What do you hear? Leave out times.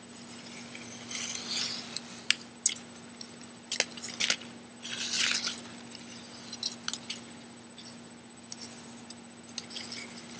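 Strips of red ribbon being handled and rubbed against a wooden tabletop: intermittent rustling and crinkling with scattered sharp clicks and taps.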